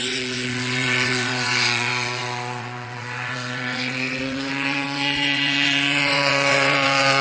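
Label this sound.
model airplane engine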